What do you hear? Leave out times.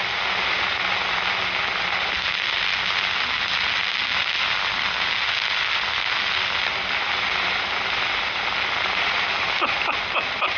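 Steady hiss of an old film soundtrack.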